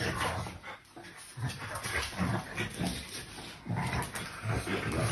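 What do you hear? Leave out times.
French bulldogs making short, irregular breathy dog noises at close range as the male mounts the female during mating.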